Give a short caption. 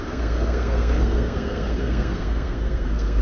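City street traffic noise.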